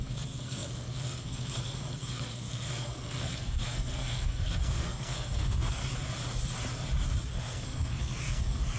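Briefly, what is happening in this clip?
Plastic trowel swishing and scraping over wet acrylic super fine stucco finish on a foam board, in continuous smoothing strokes, with wind rumbling on the microphone.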